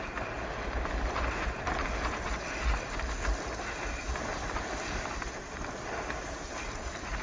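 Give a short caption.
Wind buffeting the microphone over the steady hiss and crunch of bicycle tyres rolling on a gravel and mud track, with scattered small clicks and rattles.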